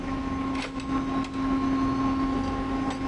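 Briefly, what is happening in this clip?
Steady low machinery hum, with a few sharp metal clicks and knocks as a zinc anode rod is clamped in a bench vise.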